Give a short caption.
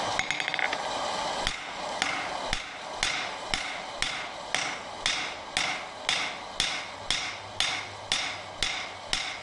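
Hand hammer striking red-hot steel on an anvil.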